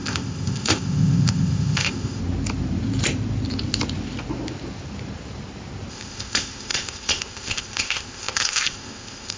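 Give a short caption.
Snap lids of a plastic pill organizer clicking open, sharp plastic clicks in two quick clusters.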